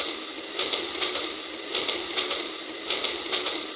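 Battery-powered Rail King toy train running along plastic track: a steady mechanical whirr with clicking in an even rhythm from its wheels and gearing.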